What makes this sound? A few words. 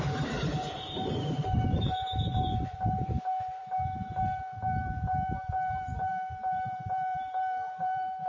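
crossing bell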